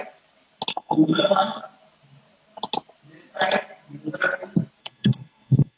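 Irregular computer mouse clicks, single and in quick pairs, the sharpest about four and a half seconds in, with softer muffled noise between them.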